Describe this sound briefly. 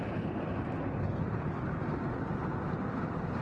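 Steady driving noise from a car moving at road speed: engine, tyre roar and wind, heard from inside the cabin.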